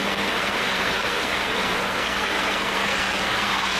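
Boat motor running steadily, a low even hum under a constant hiss of wind and water.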